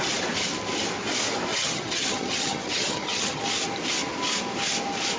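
Long-handled broom sweeping over cracked, crumbling concrete, brushing out loose grit and gravel: a rhythmic scratchy hiss at about three strokes a second.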